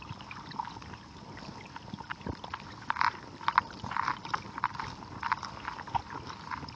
Hydrophone in the "father" of Lithuanian rivers - river Nemunas.
Kauno apskritis, Lietuva, 19 June 2022, ~20:00